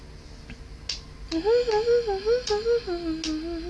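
A woman snapping her fingers in a steady beat, about one snap every three-quarters of a second, while humming a wavering tune from about halfway in.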